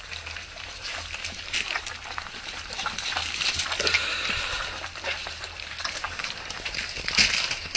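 Three-week-old puppies eating minced meat from a shared steel pan at their first solid meal: a dense, wet crackle of many small smacking, lapping and chewing sounds, busier and louder about three quarters of the way through.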